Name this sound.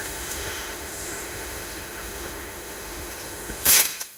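waterbirds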